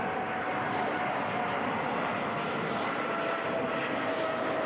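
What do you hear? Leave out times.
Boeing 777-300ER's GE90-115B turbofans at takeoff power through the takeoff roll and liftoff.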